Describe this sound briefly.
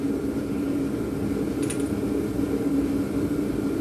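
Power-tool wire wheel spinning against a steel steering spindle: a steady whir with scratching as it scrubs off rust and grime.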